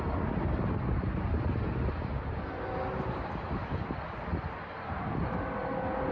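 Locomotive horn sounding a chord, briefly and faintly about two and a half seconds in and then again from about five and a half seconds in, over a steady low rumble.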